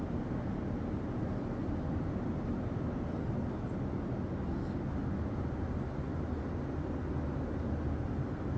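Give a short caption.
Airbus A330-900neo cabin noise in cruise: a steady rushing drone of airflow and engines.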